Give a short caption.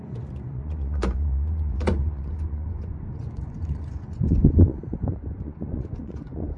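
Keys jangling on a ring while the key works the door lock of a 1970 Ford Mustang, giving several sharp clicks.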